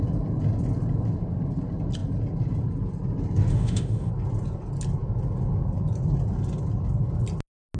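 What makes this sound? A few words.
car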